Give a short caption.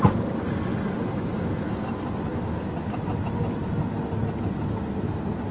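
Cabin noise of a single-engine Cessna landing: steady engine and propeller noise that slowly eases off as the throttle comes back.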